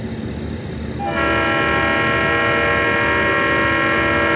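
EMD diesel locomotive's air horn sounding one long, steady blast, several notes at once, starting a little over a second in and lasting about three and a half seconds.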